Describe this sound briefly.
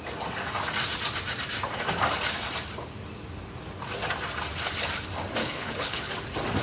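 Clothes being hand-washed in a plastic basin.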